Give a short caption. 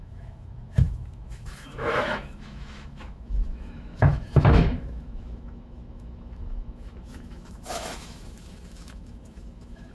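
Kitchen handling sounds: plastic cling film rustling and wooden cutting boards sliding and knocking on a countertop, with several sharp knocks.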